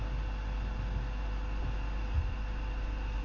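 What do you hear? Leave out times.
Fire truck engine running steadily at idle.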